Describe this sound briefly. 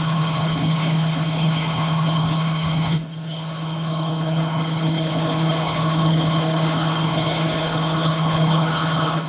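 Syil X7 CNC milling machine cutting an aluminium bracket under flood coolant: a steady spindle whine with coolant spray as the drill works.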